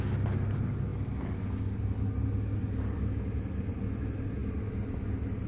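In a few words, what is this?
outboard motor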